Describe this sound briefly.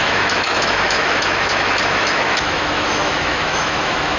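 Construction machinery engines running steadily.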